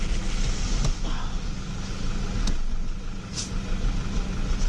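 A vehicle engine idling steadily, with a few light clicks and one sharper click about three and a half seconds in.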